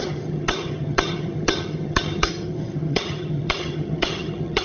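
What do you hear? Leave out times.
Hand hammer striking a red-hot steel bar on a steel anvil, drawing the bar out between two shoulders.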